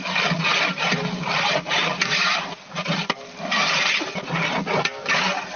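Ladle stirring and scraping onions and ground chilli paste frying in oil in a pot, in repeated strokes over a steady sizzle.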